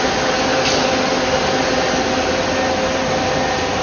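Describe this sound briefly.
A parked Scania coach running.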